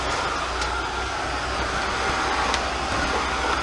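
Handheld craft dryer running steadily as it blows over freshly sprayed ink on paper to dry it: a not super loud, even whir with a faint high whine.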